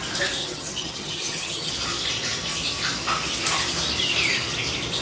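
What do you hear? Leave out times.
Several garden birds chirping and calling.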